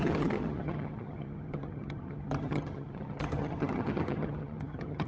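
Aerial fireworks bursting: a dense swell of crackling just after the start, then a run of sharp bangs and crackle, the loudest single bang about three seconds in.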